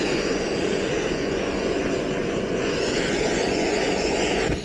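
Gas torch flame burning with a steady, very aggressive hissing roar, opened up too far and hard to regulate. It drops sharply near the end.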